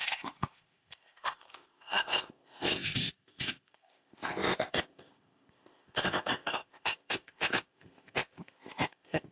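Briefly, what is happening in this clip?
Irregular bursts of metal scraping and clicking as universal-joint bearing cups are pressed into a drive-shaft yoke with a C-clamp press and worked into place by hand.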